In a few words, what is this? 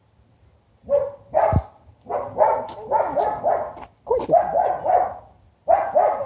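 animal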